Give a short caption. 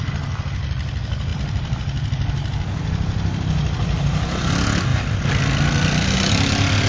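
Rebuilt Arctic Cat ATV engine running.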